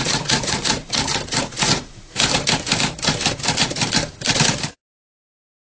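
Manual typewriter keys being struck in a rapid, uneven run of sharp clicks, about five a second, with a short pause a little before halfway; the typing stops about a second before the end.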